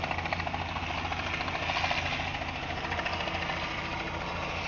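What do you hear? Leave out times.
An aircraft engine running steadily close by.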